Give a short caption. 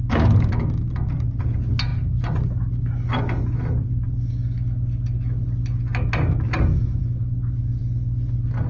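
Two steel pipe wrenches clanking and knocking against a black iron gas pipe fitting in scattered sharp strokes.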